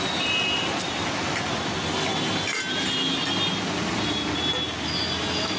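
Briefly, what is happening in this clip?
Steady traffic noise from a busy road, with a few light clicks over it.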